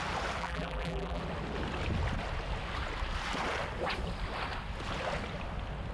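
Small bay waves lapping and washing onto a sandy shore around a beached kayak, with wind on the microphone; one brief louder rushing sound just past three and a half seconds in.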